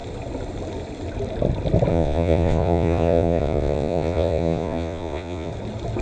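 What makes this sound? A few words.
scuba bubbles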